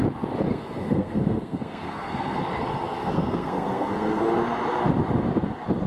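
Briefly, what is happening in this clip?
Loganair ATR 42's twin turboprop engines running as the aircraft taxis, with gusts of wind buffeting the microphone.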